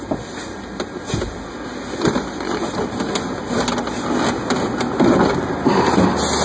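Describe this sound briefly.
Plastic center console of a 2003 Ford Explorer being lowered and fitted into place, scraping and knocking against the seats and floor brackets. A few light knocks come first.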